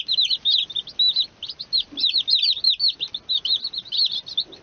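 A brood of baby chicks peeping all at once: a dense, unbroken stream of short high peeps, several a second, overlapping one another.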